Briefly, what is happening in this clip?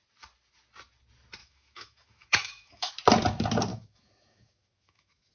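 Tin snips cutting thin stainless steel sheet.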